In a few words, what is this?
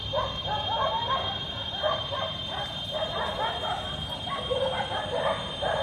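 dog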